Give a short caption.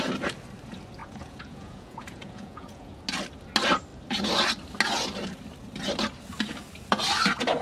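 Onions and chilies frying in a black wok with a low sizzle.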